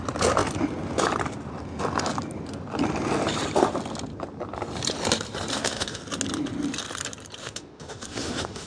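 Aluminium foil crinkling and crackling irregularly as hands fold a crumpled foil tray closed.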